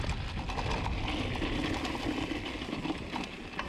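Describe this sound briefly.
Mountain bike riding down a rough dirt trail: wind buffeting the microphone over the rattle of tyres, chain and frame on the bumpy ground.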